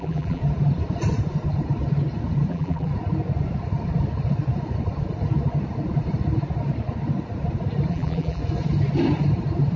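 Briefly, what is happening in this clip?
Steady low machinery hum filling a ship's galley, with a few sharp clinks of metal tongs against the griddle.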